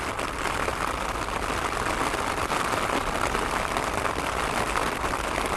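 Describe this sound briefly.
Heavy rain pouring down in a dense, steady hiss.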